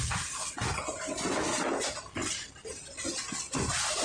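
Cut pieces of printed fabric being handled and lifted on a padded table: soft rustling with a few scattered light taps and knocks.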